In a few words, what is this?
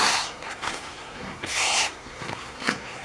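slurping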